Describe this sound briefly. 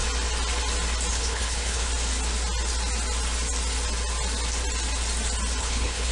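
Pork loin sizzling steadily as it browns in butter in an Instant Pot on its sauté setting, over a low steady hum.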